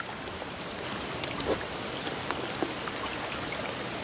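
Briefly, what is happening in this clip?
River water lapping at the shore and the moored boats.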